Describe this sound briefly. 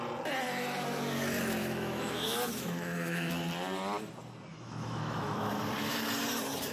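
Several cars driving hard past on a racetrack one after another, their engine notes rising through the revs and dropping again at each gear change.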